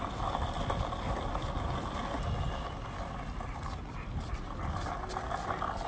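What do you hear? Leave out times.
Skateboard wheels rolling over paving slabs: a steady low rumble with a few knocks.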